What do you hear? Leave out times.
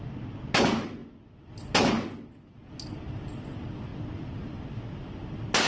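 M16 rifle firing about twenty single shots in an indoor shooting range.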